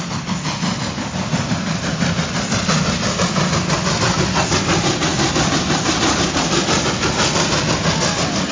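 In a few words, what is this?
steam train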